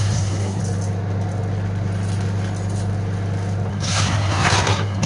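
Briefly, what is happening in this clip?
Dry rice grains pouring from a plastic bag and being scooped with a small plastic cup into a glass bowl, heard as several short rustling rushes of grain.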